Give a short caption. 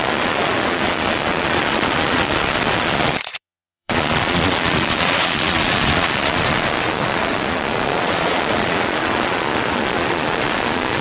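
Heavy storm surf breaking and churning against a rocky shore, a steady, loud rush of water.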